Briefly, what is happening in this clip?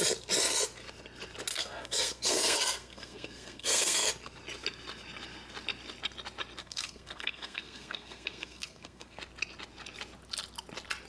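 Close-miked noodle eating.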